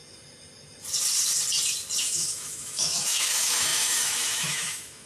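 Hot refined oil sizzling in a wok as something is dropped in and stirred with a spatula. The sizzle starts about a second in, dips briefly, swells again and stops shortly before the end.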